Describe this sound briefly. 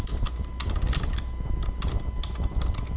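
Typing on a computer keyboard: an irregular run of keystroke clicks, with a steady low hum underneath.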